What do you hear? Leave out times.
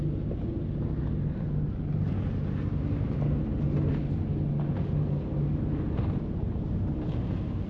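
Passenger ferry's diesel engine running with a steady low hum, over the rush of water churned up in the wake and wind buffeting the microphone.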